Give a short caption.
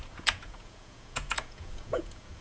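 Computer keyboard being typed on in short runs of keystrokes.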